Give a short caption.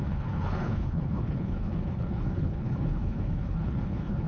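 A car driving on a rain-wet road, with a steady low rumble of tyres and engine.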